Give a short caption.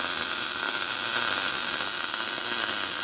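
MIG welding arc laying a bead.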